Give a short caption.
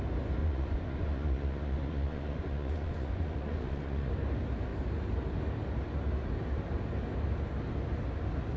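Norfolk Southern 11Z intermodal freight train rolling across a concrete arch viaduct, heard as a steady low rumble with no horn or separate clanks.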